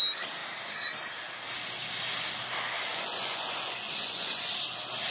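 Vacuum brake bleeder running on a scooter's rear caliper, a steady hiss of air and fluid being drawn through the bleeder hose, with a high whine briefly at the start and again about a second in.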